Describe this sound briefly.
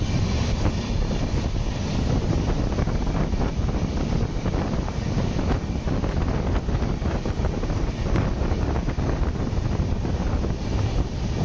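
Moving passenger train heard from an open coach window: a steady rumble of the running train with wind buffeting the microphone.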